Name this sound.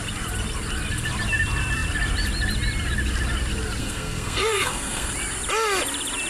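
animal call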